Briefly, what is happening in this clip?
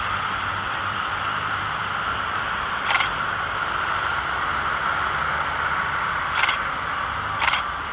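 Engines of a line of vintage farm tractors, a Farmall and John Deeres among them, running steadily at low speed as they drive past one after another. A few sharp clicks are heard on top.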